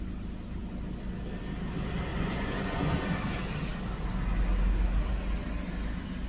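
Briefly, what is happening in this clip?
Ford Focus 1.6 TDCi four-cylinder diesel engine idling steadily, heard from inside the car.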